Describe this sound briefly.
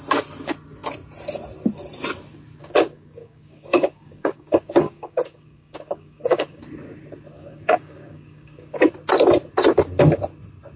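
Electric sewing machine stitching in short stop-start runs.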